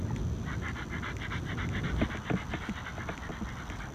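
German Shepherd dog panting, quick and even, close to the microphone.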